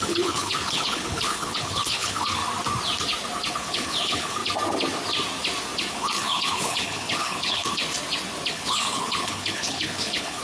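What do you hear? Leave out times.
Forest birds calling over rapid high chirping that never stops.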